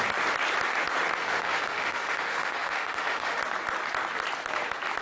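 Audience applauding, many hands clapping, slowly fading toward the end.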